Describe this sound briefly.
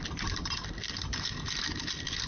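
Small metal objects jingling and clinking as they are handled.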